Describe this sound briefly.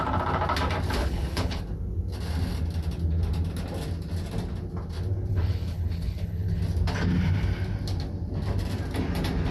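Elszyk passenger lift.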